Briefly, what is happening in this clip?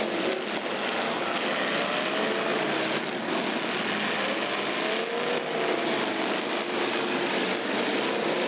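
Several demolition derby cars' engines revving and running together, their pitches rising and falling against each other as the cars drive and push in the dirt arena.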